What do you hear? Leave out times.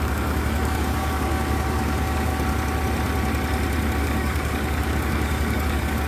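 Massey Ferguson tractor engine running steadily, driving a PTO thresher that is threshing pearl millet, with the thresher's drum and fan adding a steady higher tone over the low engine hum.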